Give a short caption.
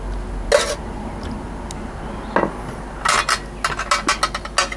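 Metal spoon clinking and scraping against a stainless steel tray of cooked white asparagus.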